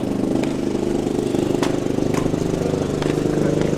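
A small engine running steadily, with a few sharp clicks or knocks over it.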